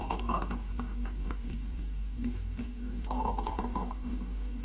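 Thick milkshake being poured from a jug into glasses: soft pouring sounds near the start and again past the middle, with scattered light clicks over a steady low hum.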